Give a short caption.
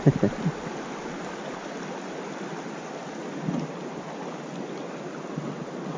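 Steady rush of a shallow mountain trout stream.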